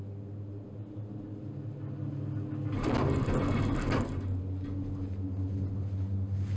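Gondola lift cabin riding down its haul rope with a steady low hum. About three seconds in comes a loud rumbling clatter lasting just over a second, typical of the cabin's grip rolling over the sheave wheels on a lift tower.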